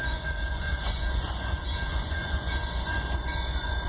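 Approaching CN diesel freight locomotive, a steady low rumble of its engine and the train, with a thin steady high tone running under it.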